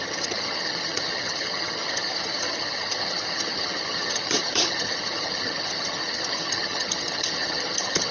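Steady high-pitched insect trilling with a fast, even pulse. A few sharp clicks come through it, the loudest two close together about halfway through.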